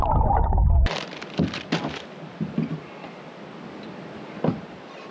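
Muffled, churning water sound heard through a submerged camera, which cuts off abruptly about half a second in. Then a few scattered sharp clicks and crackles of fishing tackle being handled at a kayak, over a faint hiss.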